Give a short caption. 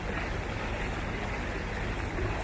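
Boat engine running steadily under way, a low even hum under a wash of wind and water noise.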